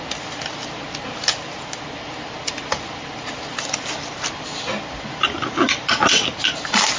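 Paper banknotes being handled and counted: faint rustling with occasional light crinkles, then a flurry of crisp paper crackles and snaps about five and a half to six and a half seconds in as the bills are flipped through.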